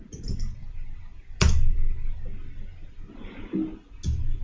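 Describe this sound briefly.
A few scattered keystrokes on a laptop keyboard as a terminal command is typed.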